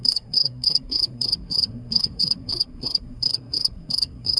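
Crickets chirping in a steady rhythm of short, high chirps, about four a second, over a faint low hum.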